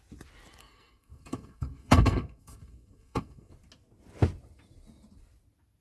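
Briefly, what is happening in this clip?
Knocks and thumps of wooden caravan furniture being handled.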